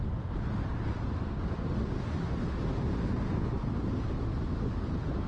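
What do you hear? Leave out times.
Street traffic passing, with a steady low rumble of wind on the microphone; several vehicles swell by one after another.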